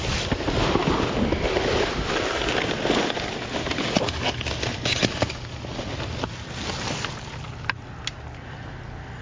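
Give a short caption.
Plastic trash bags, cardboard and paper rustling and crinkling as they are rummaged through by hand in a dumpster, with a steady low hum underneath.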